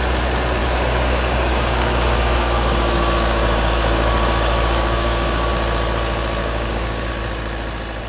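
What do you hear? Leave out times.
Toyota Land Cruiser Prado 150's engine running steadily at low revs.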